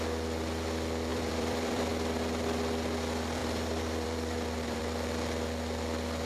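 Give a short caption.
Cessna 152's four-cylinder Lycoming O-235 engine and two-blade propeller running steadily at a constant pitch in flight, heard from inside the cockpit.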